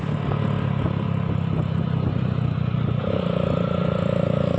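Motorcycle engines running steadily while riding along a road, a low even hum; a higher steady tone joins about three seconds in.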